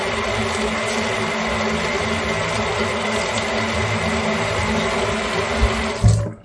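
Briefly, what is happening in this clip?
Tap water running steadily into a kitchen sink.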